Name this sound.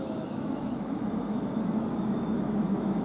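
train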